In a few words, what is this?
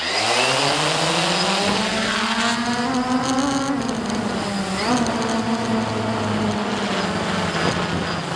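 drone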